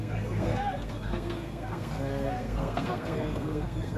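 A Caterpillar backhoe loader's diesel engine running with a steady low hum, under people's voices.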